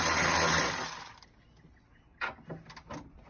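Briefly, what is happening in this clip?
Cordless electric ratchet spinning out two bolts that hold down a hybrid battery pack.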